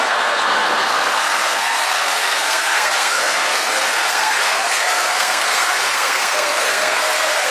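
Audience applauding in response to a joke's punchline. The clapping starts abruptly, holds steady and dies away near the end.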